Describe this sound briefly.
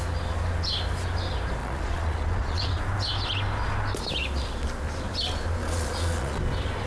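Small birds chirping.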